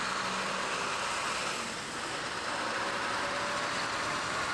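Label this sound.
truck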